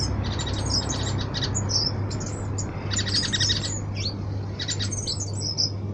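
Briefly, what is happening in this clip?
A flock of waxbills chirping.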